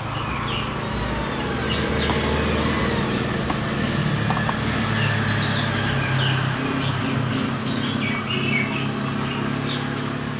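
Kittens mewing: high, falling mews about a second and three seconds in, then smaller chirpy calls, over a steady low hum.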